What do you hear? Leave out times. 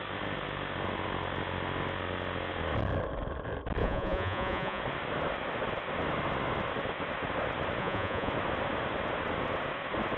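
Snowmobile engine running at speed close to the microphone.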